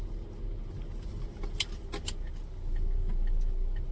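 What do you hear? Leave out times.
Renault truck's diesel engine running at low speed, heard from inside the cab as a steady low rumble while the truck creeps along.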